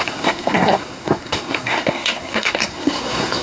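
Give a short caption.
Clear plastic packaging of a set of lip balms being handled, giving irregular crinkles, crackles and clicks.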